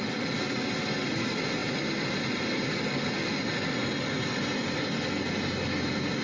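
Gas brazing torch burning with a steady hissing flame while a copper refrigerant pipe joint on a refrigerator is brazed.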